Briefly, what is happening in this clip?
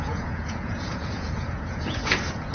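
Backyard hens pecking and scratching, making irregular sharp taps and clicks, over a steady low hum.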